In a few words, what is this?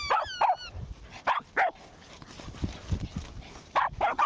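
dog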